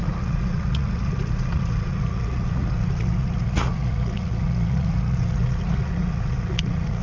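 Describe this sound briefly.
Outboard motor on a small aluminium fishing boat running steadily under way, a constant low drone with water churning at the stern.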